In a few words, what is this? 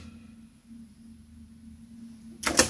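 knock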